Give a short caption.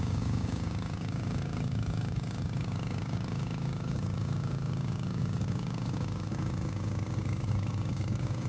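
Small single-cylinder petrol engine, a portable generator-type engine turning a large fan, running steadily and loudly at full throttle.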